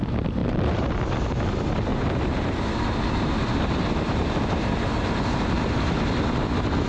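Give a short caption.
Motorcycle riding at road speed: heavy wind buffeting the microphone over the steady drone of a Honda 300 single-cylinder dual-sport engine.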